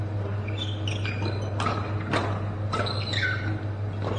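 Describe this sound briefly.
Badminton shoes squeaking on the court floor in short chirps.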